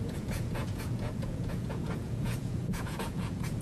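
Marker pen writing on paper: a string of short, faint, irregular strokes.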